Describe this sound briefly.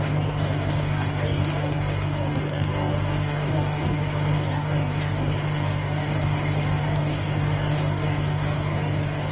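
Engine idling steadily: an unchanging low hum with no change in speed.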